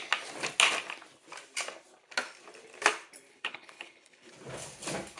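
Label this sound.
vacuum attachment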